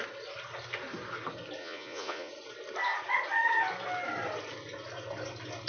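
A faint animal call, one wavering call of about a second and a half about three seconds in, falling in pitch at the end, over a quiet room.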